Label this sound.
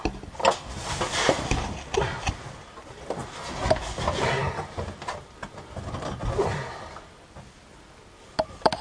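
wiring connector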